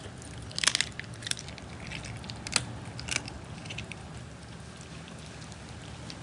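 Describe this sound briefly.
Siberian Husky chewing and biting raw chicken: scattered sharp crunches and wet bites in short clusters.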